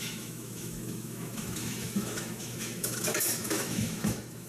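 Kitchen clatter of dishes and utensils being handled, with a few sharp clinks about three to four seconds in, over a steady low hum.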